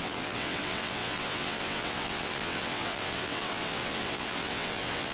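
Steady rush of a waterfall's falling water, an even, unbroken roar.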